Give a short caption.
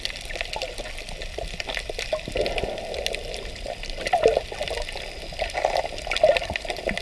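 Underwater sound picked up through a waterproof action camera's housing.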